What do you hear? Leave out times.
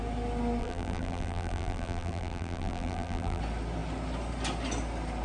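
Caterpillar hydraulic excavator's diesel engine running under load with a steady low rumble. Hydraulic whine tones rise and fall as the boom and bucket lift and lower soil.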